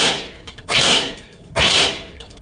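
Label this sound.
air rifle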